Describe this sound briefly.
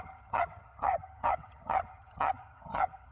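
A dog barking repeatedly in short yaps.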